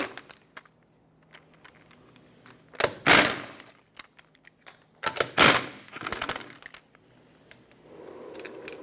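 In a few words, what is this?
impact wrench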